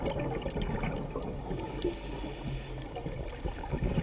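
Underwater ambience picked up by a diver's camera in its housing: a muffled, steady low water rush with faint scattered clicks.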